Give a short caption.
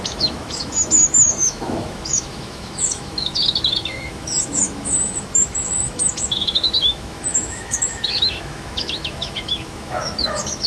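European robin singing: phrases of thin, high, warbling notes with short pauses between them.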